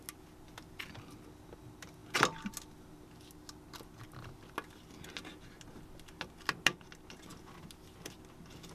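Hand tools clinking and knocking against metal fittings as a marine generator's exhaust elbow and heat-exchanger end cap are worked loose. The clicks are scattered, with a sharp knock and a short ring about two and a half seconds in and another sharp knock near seven seconds, over a faint steady hum.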